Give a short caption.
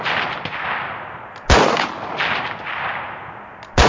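An AR-15 special purpose rifle in 5.56 firing slow, aimed single shots from the bench.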